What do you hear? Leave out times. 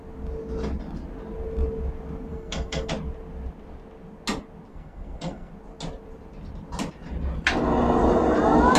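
Steel-mill overhead ladle crane cab: a steady hum and faint tone with many irregular sharp clicks.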